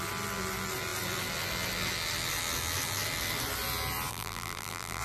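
Electric hair clipper running with a steady buzz as it cuts short hair at the back of the neck.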